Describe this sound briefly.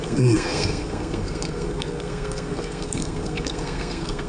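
Close-miked chewing of seafood in thick Alfredo sauce, with small clicks of a fork against a glass baking dish.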